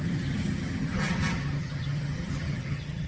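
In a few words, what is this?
vehicle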